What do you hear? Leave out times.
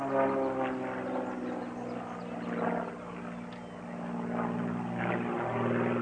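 Extra aerobatic airplane's piston engine and propeller droning overhead.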